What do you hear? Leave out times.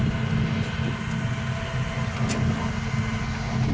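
Vehicle engine idling steadily, a low even hum.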